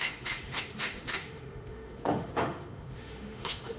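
Hand-held pepper mill being twisted, grinding with a clicking about four times a second, which stops after about a second and a half. A few knocks follow.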